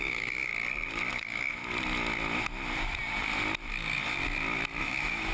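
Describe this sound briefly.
Motocross dirt bike engine at race pace, picked up by a camera mounted on the bike, its pitch rising and falling as the throttle opens and closes, with wind on the microphone and frequent knocks from the bike bouncing over the rough track.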